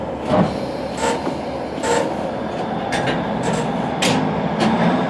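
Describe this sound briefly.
Inside a Class 156 diesel multiple unit pulling away from a station: the underfloor diesel engine and running gear give a steady rumble as the train gathers speed.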